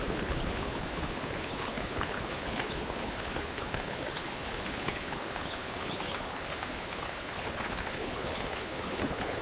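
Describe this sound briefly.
Steady heavy rainfall.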